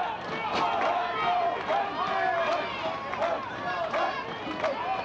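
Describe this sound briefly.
Football crowd of many voices shouting and cheering at once, a steady overlapping din with no single voice standing out.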